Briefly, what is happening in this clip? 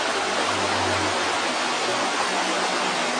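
Steady, loud rushing of whitewater: an even, unbroken hiss spread from low to very high pitches.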